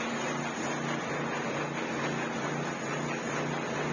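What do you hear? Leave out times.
Putty spray machine running steadily, a low machine hum under the continuous hiss of wall putty spraying from the gun.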